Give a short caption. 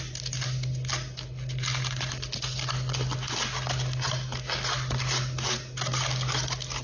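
Thin aluminium foil wrapper being peeled and crinkled by hand off a chocolate surprise egg.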